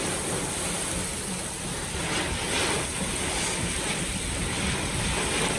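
Strong rear-flank downdraft winds of a severe thunderstorm rushing around a car, with wind noise on the microphone. The rush swells in gusts, a few times around the middle and again near the end.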